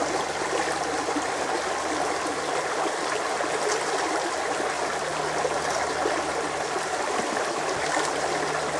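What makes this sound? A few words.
stream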